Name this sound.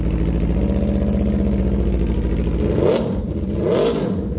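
motorcycle engine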